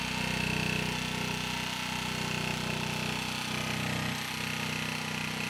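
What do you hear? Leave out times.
Electric foam-cutting knife buzzing steadily as its reciprocating blade saws through a thick slab of medium-density upholstery foam, cutting a cushion to size.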